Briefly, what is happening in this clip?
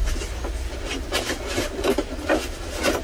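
Hands handling a cardboard toy box: faint scraping and rubbing on the cardboard, with light taps.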